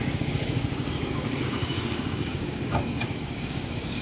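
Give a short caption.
Road traffic: a steady low rumble of vehicle engines, motorcycles and light trucks moving along an unpaved road.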